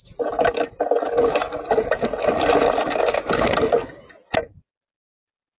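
Rapid clattering and scratching at a bird feeder, like birds scrabbling and pecking at the seed, for about four seconds, ending with one sharp click.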